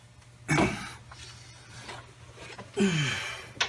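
Hand work with metal parts while a new water pump is fitted to the engine: one sharp metal knock about a second in, then near the end a short scraping sound that falls in pitch, followed by a click.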